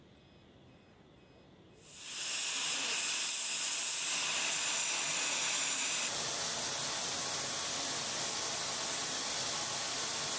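Class 15F steam locomotive letting off steam: a loud, steady hiss that starts about two seconds in.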